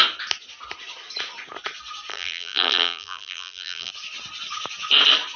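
Squirrel barking: three short, harsh barks about two and a half seconds apart, the second and third each a quick double, with faint ticks between them.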